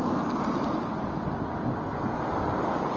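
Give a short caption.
Airbus A319-111 airliner's CFM56 turbofan engines as the jet comes in to land on the runway.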